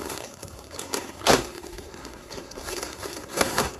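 Clear plastic packaging crinkling and rustling as it is worked off a pouch by hand, with a loud crackle about one and a half seconds in and another near the end.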